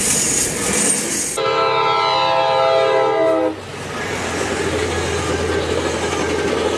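Passenger train rushing past, then a train horn sounding a chord of several tones for about two seconds, starting and stopping abruptly, then a bilevel passenger train rumbling steadily past on the rails.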